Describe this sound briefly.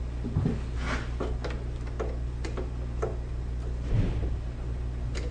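Irregular small clicks and taps of hands working among the wiring and internal parts of an opened Saeco Magic Deluxe espresso machine.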